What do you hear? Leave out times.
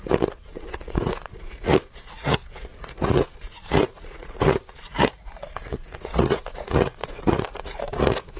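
Crushed ice being chewed close to a lapel microphone.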